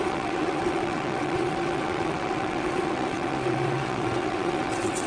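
Steady hum with a constant whine from a powered-up Haas CNC lathe while its tool is hand-jogged toward the stock, with a few faint clicks near the end.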